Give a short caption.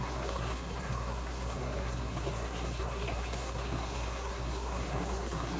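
A pot of tripe and bean stew boiling on the stove, a steady bubbling over a low hum.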